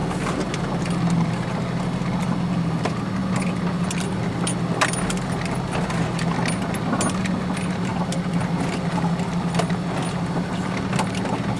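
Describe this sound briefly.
Off-road vehicle driving slowly over a rough, rocky dirt track, heard from inside the cab: a steady engine drone under constant rattling and clattering from the jolting ride.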